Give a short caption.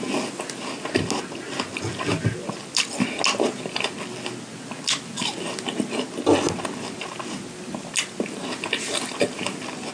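Close-up chewing and mouth noises of a person eating small bites of food, with scattered sharp clicks between bites.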